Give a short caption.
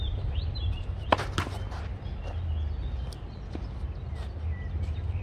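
Tennis balls struck by rackets.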